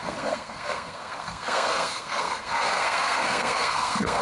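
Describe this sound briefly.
Garden hose spray nozzle hissing as it showers pigs with water, splashing into a water trough.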